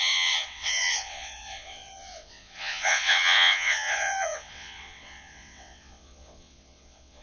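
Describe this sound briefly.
Several gamecock roosters crowing again and again, their calls overlapping in repeated loud spells.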